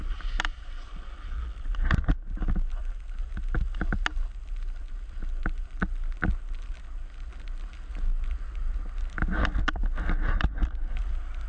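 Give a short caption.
A snowboard sliding and carving over snow, a steady scraping hiss, with wind buffeting the pole-mounted GoPro's microphone as a constant low rumble.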